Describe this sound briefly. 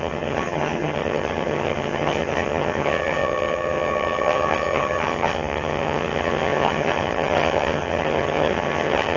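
Passenger train running along the line, heard at an open carriage window: a steady rumble with a constant clatter of wheels over rail joints.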